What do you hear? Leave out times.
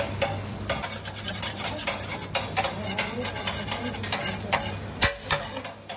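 A steel spatula scraping and knocking on a flat iron griddle, many quick irregular taps, over the steady sizzle of eggs frying in hot fat.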